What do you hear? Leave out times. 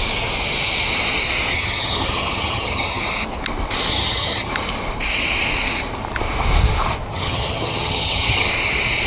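Aerosol spray-paint can hissing in long sprays, with several short breaks where the nozzle is let go between strokes.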